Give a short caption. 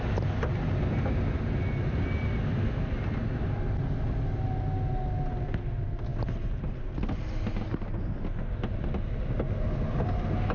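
Steady rush of airflow around the canopy of an ASK21 glider in aerobatic flight, heavy in the low range.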